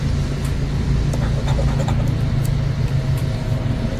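A steady low background hum, like a motor running, with a few faint light scratches of a coin on a scratch-off ticket.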